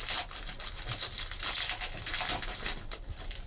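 Trading cards being handled and slid against one another in the hand, a run of quick, irregular flicks and rustles.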